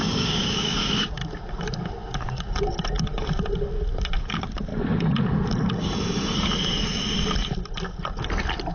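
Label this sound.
diver breathing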